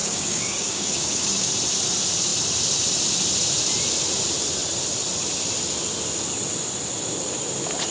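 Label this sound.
cicadas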